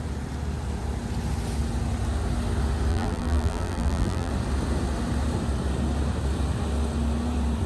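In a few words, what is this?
excavator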